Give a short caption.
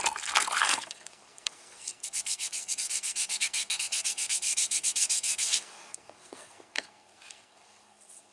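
400-grit wet sandpaper rubbed by hand over a primed alloy wheel: quick, even back-and-forth sanding strokes. They stop.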